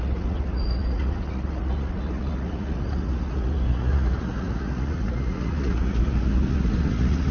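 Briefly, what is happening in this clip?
City street traffic.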